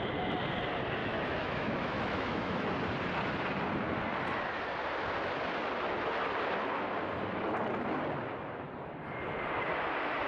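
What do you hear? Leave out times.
Military aircraft flying low overhead.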